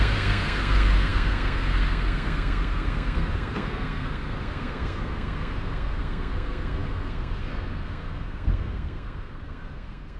ratingen, kirchgasse, city parkhaus
fahrzeuge und lüftungsresonazen im city parkhaus, morgens
soundmap nrw
topographic field recordings and social ambiences